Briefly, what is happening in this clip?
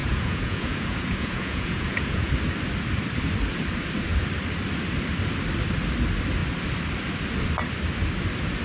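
A few light clicks and clinks of a Primus canister backpacking stove being unpacked and set up.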